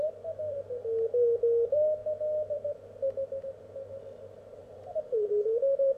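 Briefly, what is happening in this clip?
Elecraft K1 QRP transceiver's receiver audio as it is tuned across the 17-metre band: band hiss narrowed by the CW filter, with Morse tones sliding in pitch and breaking on and off as the tuning knob turns.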